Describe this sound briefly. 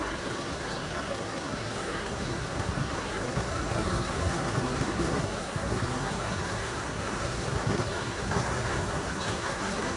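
Street traffic noise.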